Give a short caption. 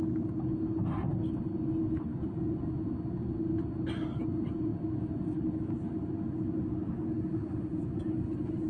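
Cabin sound of an Airbus A330-200 taxiing: the twin jet engines run at low thrust with a steady rumble and a drone, and a few short knocks and rattles from the cabin.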